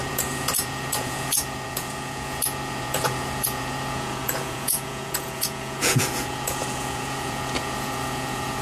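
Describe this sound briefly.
ZVS-driven flyback transformer running with a steady hum and whining tones, while high-voltage arcs on a bulb's glass snap irregularly.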